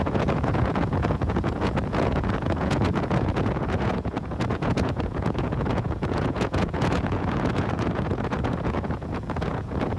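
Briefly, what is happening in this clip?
Wind buffeting the microphone of a moving motorcycle, over the bike's engine and road noise.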